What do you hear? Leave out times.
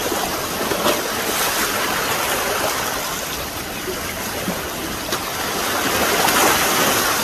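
Rough sea's waves breaking and rushing up the beach.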